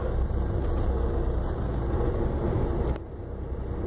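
Inside a semi-truck cab, the diesel engine gives a steady low rumble while the truck idles and creeps in traffic. A hiss sits over it and drops away about three seconds in.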